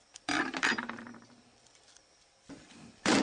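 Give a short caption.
Kitchen utensils being handled and set down during food prep: about eight separate sharp knocks and clinks at uneven gaps, a few ringing briefly.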